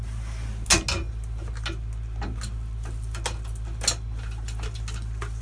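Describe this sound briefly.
Handling of a car's front suspension strut and coil spring: several sharp metal clanks and knocks spread out.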